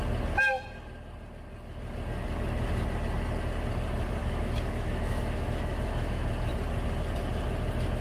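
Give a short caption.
Steady mechanical hum of locomotives running at a station as an ED90 rack electric locomotive creeps up to couple onto the train.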